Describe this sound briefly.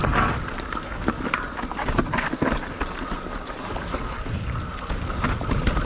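Mountain bike riding down a dirt trail: a steady rumble and rattle of tyres and bike over the ground.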